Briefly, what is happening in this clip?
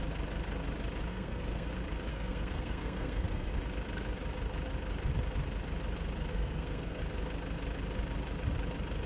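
Nissan Cabstar truck's diesel engine running steadily to drive the hydraulics of its Multitel MT222AZ boom lift while the boom raises the basket, with a few dull thumps.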